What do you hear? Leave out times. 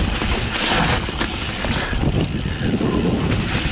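Wind buffeting the microphone over the uneven rumble and rattle of a mountain bike riding down a steep dirt trail, with irregular knocks from bumps in the track.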